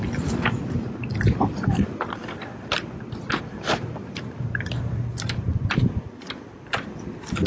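Footsteps on a concrete sidewalk, short light scuffs at walking pace, about two a second.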